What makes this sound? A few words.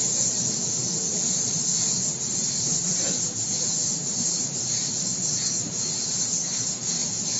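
yo-yo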